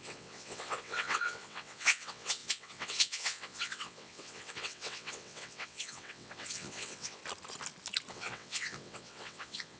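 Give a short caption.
Close-miked eating of mala spicy crayfish: shells cracking and snapping apart by hand, with biting and chewing. Irregular sharp cracks throughout.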